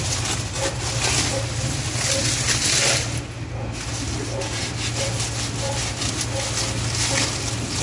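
Banana leaves rustling as the bunch is handled, loudest about two and a half seconds in, and a single sharp knock of a knife blade striking the banana stalk near the end. A bird repeats a short note about two to three times a second throughout.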